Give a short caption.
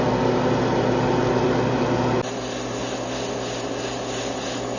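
Aluminium stovetop pressure cooker hissing loudly as steam escapes at its weight valve, at pressure on the burner.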